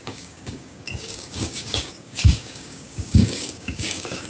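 Dough being rolled out on a worktop with a glass bottle used as a rolling pin: soft rubbing with a few short dull knocks, the loudest about halfway through and again a second later.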